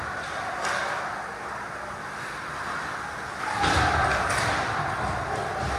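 Ice hockey play on an indoor rink: skates scraping the ice and sharp clacks of sticks and puck over a steady background, with a louder, deeper thud about three and a half seconds in.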